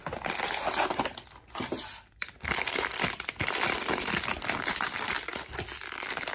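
Cardboard blind box being pulled open, then the foil bag inside crinkling and crackling as it is drawn out and handled, after a short lull about two seconds in.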